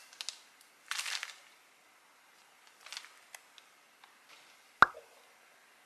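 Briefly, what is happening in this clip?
Clear plastic zip bags crinkling and rustling as they are handled.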